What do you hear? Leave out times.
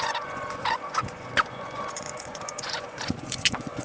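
Small metal hand tools and bits being handled: irregular clicks, clinks and scrapes.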